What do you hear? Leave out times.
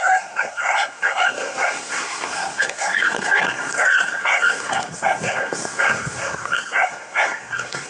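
A pack of hunting hounds baying in rapid, overlapping calls while running the trail of jumped quarry.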